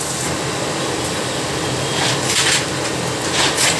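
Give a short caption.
Papdi dough sizzling as it fries in hot oil in a pan, a steady hiss with a low hum beneath.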